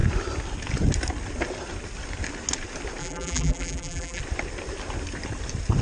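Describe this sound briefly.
Mountain bike riding down a rocky trail of loose stones: tyres crunching and rattling over gravel, with many sharp clicks and knocks from stones and the bike, over a low rumble of wind on the microphone.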